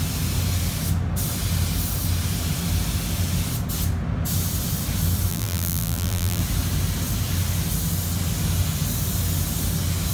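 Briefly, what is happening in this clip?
Paint spray gun hissing steadily as it lays a coat of base colour onto a car body, cutting out briefly a few times. A steady low hum runs underneath.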